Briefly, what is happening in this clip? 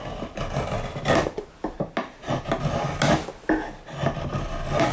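Drawknife shaving a green maple spoon blank held in a shavehorse.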